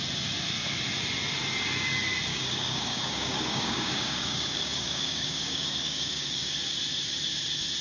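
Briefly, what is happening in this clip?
Outdoor ambience: a steady high-pitched drone in two bands.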